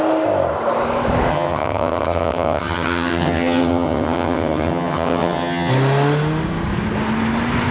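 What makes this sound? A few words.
car engine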